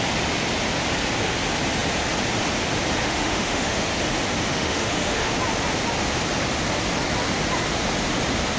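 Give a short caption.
Mountain stream and small waterfall.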